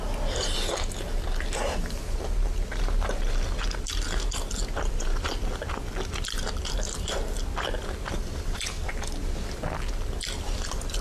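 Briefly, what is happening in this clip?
Close-miked chewing and biting of cooked sea snail meat, with wet mouth sounds and many sharp clicks scattered throughout, over a steady low hum.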